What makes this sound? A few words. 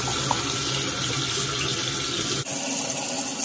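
water tap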